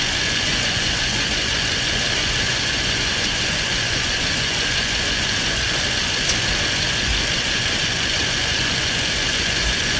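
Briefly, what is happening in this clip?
Toyota Tundra 4.7-litre V8 idling under the hood with a steady hiss.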